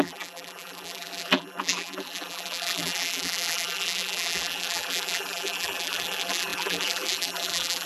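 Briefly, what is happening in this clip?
Kitchen faucet running steadily into a stainless steel sink.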